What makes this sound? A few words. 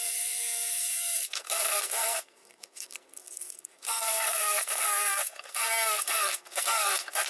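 power drill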